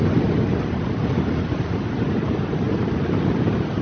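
Strong force-6 wind buffeting the microphone: a heavy, uneven rumble with a steady hiss above it.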